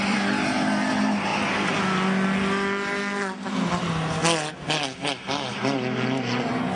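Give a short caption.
MG ZR rally car's high-revving Honda B16 1.6-litre four-cylinder engine at full throttle, rising in pitch through the gears.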